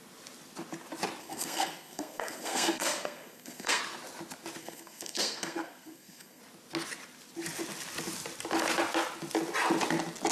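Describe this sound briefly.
Stiff clear-plastic blister packaging of a baggage scale being crinkled, pried and torn open by gloved hands, with irregular crackles and sharp snaps.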